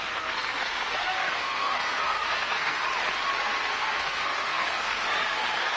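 Studio audience applauding steadily, with a few faint voices calling out in the crowd.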